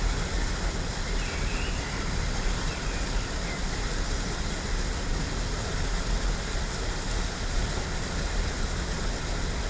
Voetgangersbrug Trekvlietplein Bontekoekade, Trekvlietplein, Den Haag, Netherlands - Trekvlietplein canal footbridge, Den Haag
Trekvlietplein canal footbridge, Den Haag